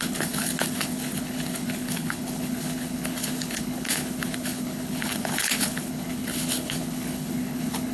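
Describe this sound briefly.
A plastic seasoning packet crinkling as it is tipped and shaken over a salad bowl, with scattered crackles and a few sharper crinkles. A steady low hum runs underneath.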